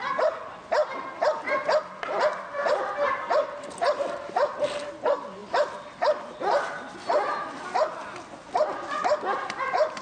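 A dog barking over and over in a fast run of short, high barks, about two to three a second.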